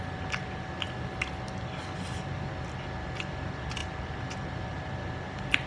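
Close-miked eating sounds: a person chewing fried sausage and white rice with his mouth, making scattered soft wet clicks, with one sharper click near the end, over a steady background hum.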